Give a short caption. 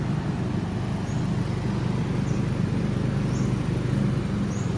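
Motorcycle engine running steadily while riding, with wind and road noise on the microphone. A few passing vehicles swell and fade.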